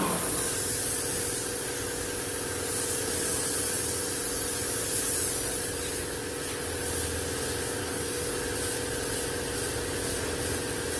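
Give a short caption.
Compressed-air gravity-feed spray gun hissing as paint is sprayed onto a car body, the hiss swelling and easing in passes over a steady machine hum.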